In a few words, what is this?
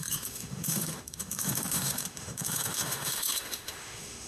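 LEGO pieces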